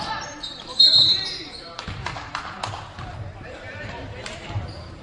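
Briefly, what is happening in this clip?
Basketball game sounds in a gym: a ball bouncing on the hardwood floor and voices from players and spectators, echoing in the hall.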